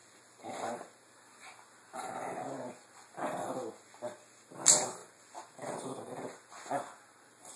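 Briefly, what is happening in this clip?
Small fluffy dog growling in play while it tussles with a plush toy, in short irregular bursts with a few quiet gaps.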